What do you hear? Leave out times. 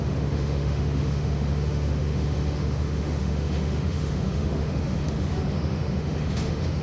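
Cabin sound of a 2018 Hometown Trolley, a bus built to look like a streetcar: its engine runs with a steady low drone. A few light clicks and rattles sound now and then.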